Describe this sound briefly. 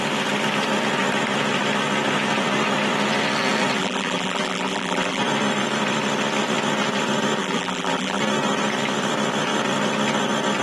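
Model train running on layout track: a steady motor hum with light, irregular clicks of the wheels over the rail joints.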